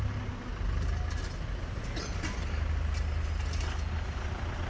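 Motorcycle engines idling in stopped road traffic: a steady low rumble under the noise of the surrounding vehicles.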